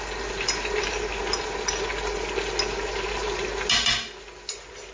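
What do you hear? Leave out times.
Onions frying in oil in an aluminium pressure cooker, a steady sizzle, with a steel spoon scraping and clicking against a stone mortar as ginger-garlic paste is scraped into the pan.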